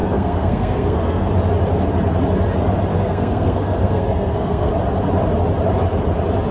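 Guangzhou Metro Line 7 train running, heard from inside the car: a steady rumble of wheels on rail with a low hum underneath.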